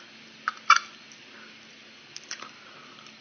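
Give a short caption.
Close-miked chewing of crackers with cream cheese.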